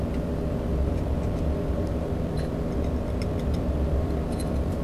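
Steady low machine hum with a few faint, light clicks of a metal spatula and glass sample vial being handled over a test tube.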